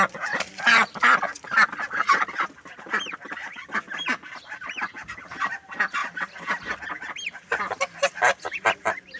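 Domestic goslings peeping with short, high, arching calls as they peck at fresh greens, with a goose's lower calls among them. Leaves rustle and tick as they are pulled.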